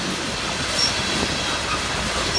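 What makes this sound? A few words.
freight train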